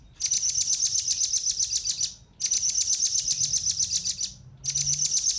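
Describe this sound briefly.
Velvet-fronted nuthatches, male and female, calling.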